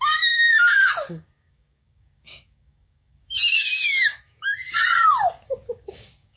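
An eight-month-old baby squealing: a few short, very high-pitched squeals, most of them sliding down in pitch at the end.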